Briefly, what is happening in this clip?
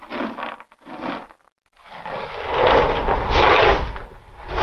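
Broom bristles sweeping dried cat droppings and litter grit across a bare floor. A few short strokes come first.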